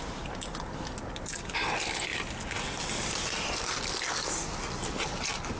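Close-up crunching as a piece of Popeyes fried chicken is bitten and chewed, its crispy breading crackling. A run of crunches comes from about one and a half to four seconds in and is the loudest stretch.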